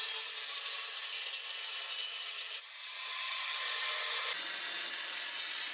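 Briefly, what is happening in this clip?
Angle grinder with a thin cutoff wheel cutting through black steel stovepipe: a steady, hissing grind that shifts in tone and level a few times as the cut works around the pipe.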